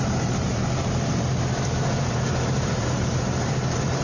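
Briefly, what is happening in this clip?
John Deere 5310 tractor's diesel engine running steadily while it powers the mounted harvester working through the corn.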